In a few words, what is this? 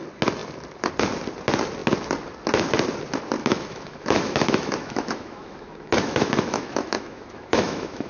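fireworks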